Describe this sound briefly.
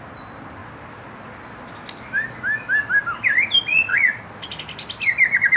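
White-rumped shama singing: a few single rising whistles.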